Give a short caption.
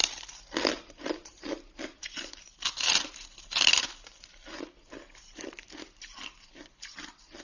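Hard ice being bitten and chewed close to the microphone: repeated loud, sharp crunches and cracks with grinding chewing in between.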